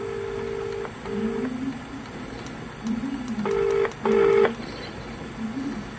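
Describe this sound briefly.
British telephone ringing tone, the double 'ring-ring' a caller hears while the other phone rings, played through an iPhone's loudspeaker on an outgoing mobile call.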